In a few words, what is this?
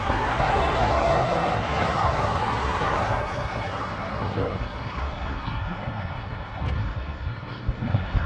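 engine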